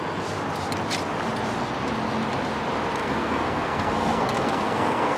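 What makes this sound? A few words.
traffic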